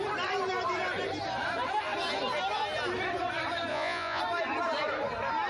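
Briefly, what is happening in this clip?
A crowd of men talking over each other: loud, continuous overlapping chatter in which no single voice stands out.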